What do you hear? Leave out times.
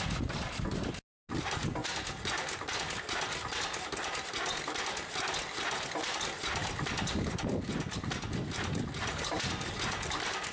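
Vintage Lister single-cylinder stationary engines running, a rapid mechanical clatter with uneven low exhaust thumps.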